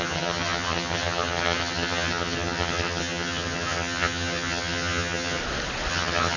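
Steady seaside ambience: wind rushing over the microphone with a low rumble, and sea waves washing against a concrete tetrapod breakwater.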